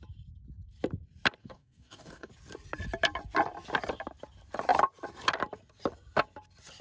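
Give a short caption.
2x4 lumber boards being set down and stacked on one another, wood knocking against wood with a short hollow ring.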